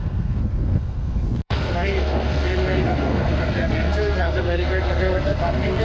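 Wind buffeting the microphone over the low rumble of a moving scooter. Just under one and a half seconds in, the sound drops out for an instant, and then men's voices talk over the steady ride noise.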